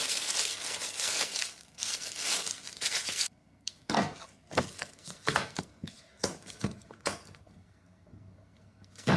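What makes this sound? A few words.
plastic bag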